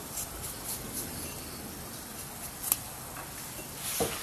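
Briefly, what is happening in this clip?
Bristle paintbrush scratching in quick, rapid strokes as flaxseed oil is brushed onto a carved cedar S-hook, with a few light knocks scattered through.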